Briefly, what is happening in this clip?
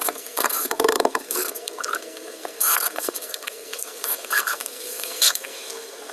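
Cordless drill-driver fastening plywood wall panels: a dense run of short clicks and knocks.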